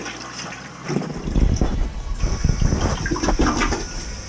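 Toilet flushing, water rushing and swirling down the bowl: a test flush to check that the main sewer drain, blocked at a clogged curb trap, now runs clear. From about a second in, loud low rumbling and knocks lie over it, and a steady high hiss comes in about halfway.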